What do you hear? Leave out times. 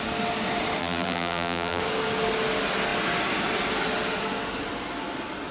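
WAP-7 electric locomotive passing slowly at the head of a passenger train, with a steady whine.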